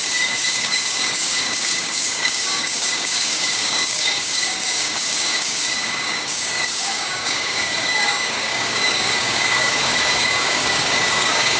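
Machinery running with a steady high whine and a quick regular ticking, about three ticks a second, that stops about seven seconds in.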